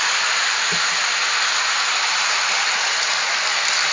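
Lionel electric toy train running with a steady hiss, with a single soft knock about a second in.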